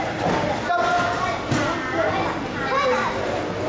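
Several voices shouting and calling over one another, with a few short sharp knocks, the loudest about a second in.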